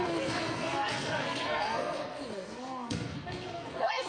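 Basketballs bouncing, several sharp knocks, under the overlapping chatter and shouts of many children.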